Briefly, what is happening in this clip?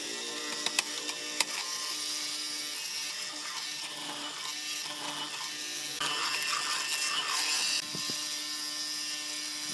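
Electric benchtop hollow-chisel mortising machine.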